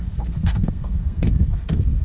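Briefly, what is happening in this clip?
Fishing rods, reels and line being handled on a boat, giving scattered sharp clicks and knocks over a continuous low, uneven rumble.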